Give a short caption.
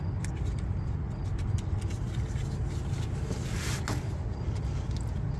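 A steady low rumble throughout.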